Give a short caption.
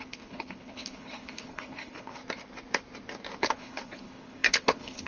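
Small irregular clicks and taps of plastic steam-iron parts and a screwdriver being handled.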